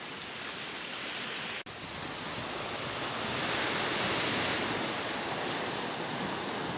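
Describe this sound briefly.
Sea surf breaking and washing over rocks and onto the shore, a steady rushing that swells and eases, with wind buffeting the microphone.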